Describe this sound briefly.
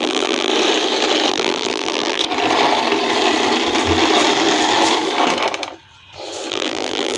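Plastic wheels of a toy bus rolling along a rough concrete ledge, a steady gritty rolling rattle.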